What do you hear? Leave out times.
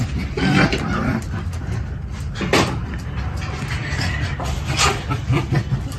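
Captive foxes calling in rough, noisy chatters at the chain-link fence, with a few sharp knocks.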